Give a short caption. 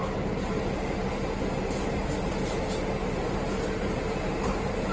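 Cabin sound of a 2015 Nova Bus LFS city bus.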